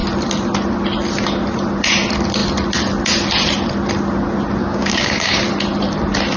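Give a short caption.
Craft-knife blade cutting and scraping into a dried bar of soap: crisp, irregular crackling as flakes break away.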